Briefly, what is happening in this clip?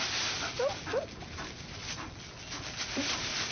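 Bull terrier whining, short high squeals that slide in pitch.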